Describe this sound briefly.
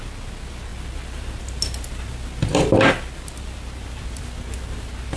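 Small scissors cutting thread and clacking on the tabletop.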